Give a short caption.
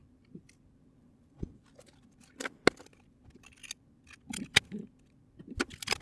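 Sped-up studio handwork.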